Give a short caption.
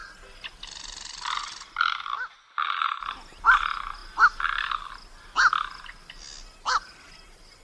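Frogs croaking: many short, repeated croaks.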